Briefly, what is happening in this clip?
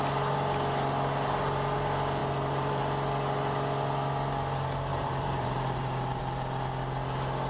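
Slick 540 aerobatic aircraft's six-cylinder Lycoming engine and propeller droning steadily, heard from inside the cockpit with a haze of wind noise.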